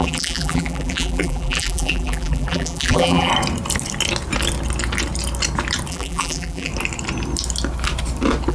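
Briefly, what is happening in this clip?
Close-miked chewing of spicy Korean chicken feet (dakbal): wet mouth smacks and many irregular small sharp clicks.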